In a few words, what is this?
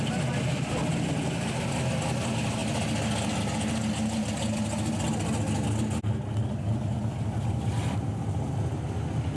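car engine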